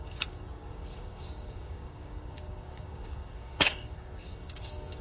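Bicycle being mounted and ridden off: a single sharp click about three and a half seconds in, then a quick run of light ticks like a freewheel ratchet near the end, over a steady low rumble with a few short high chirps.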